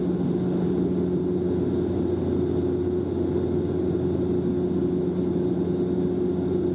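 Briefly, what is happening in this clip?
Steady cabin drone of a Bombardier Dash-8 Q400 turboprop airliner in flight, heard inside the cabin: its Pratt & Whitney PW150A engines and six-blade propellers hum at several steady low pitches, with a faint high whine above them.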